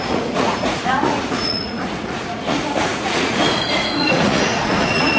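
Freight train of container wagons rolling slowly past, with a steady rumble of the cars. High-pitched wheel squeal rings out over it, strongest in the second half.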